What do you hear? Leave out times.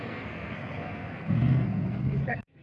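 Rally jeep engine running at speed on a sandy dirt track.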